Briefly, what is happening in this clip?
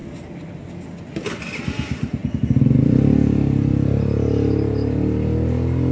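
A motor engine starting.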